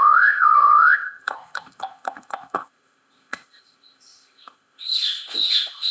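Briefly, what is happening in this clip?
Rising whistled notes, three loud ones, traded with bursts of quick high chirps between a man and a ring-necked parakeet.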